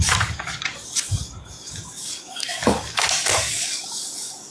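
Paper textbook pages being turned and handled: short dry rustles and scrapes, with the sharpest cluster about three seconds in.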